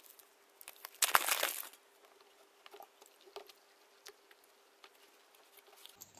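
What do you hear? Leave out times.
Cardboard whetstone boxes and paper inserts being handled.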